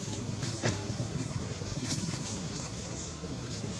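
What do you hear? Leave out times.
A steady low rumble of outdoor background noise, with a few faint clicks over it.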